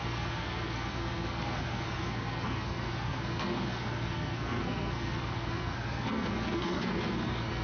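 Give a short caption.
Tipper lorry's diesel engine running steadily to power its loader crane, broken by scattered clanks and knocks as the crane's clamshell grab picks up roadworks debris and loads it into the truck body.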